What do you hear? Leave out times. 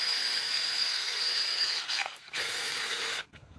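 Cordless drill boring holes through square steel tubing with a twist bit: a steady motor whine over the grind of the bit cutting metal. It comes in several long runs broken by short pauses.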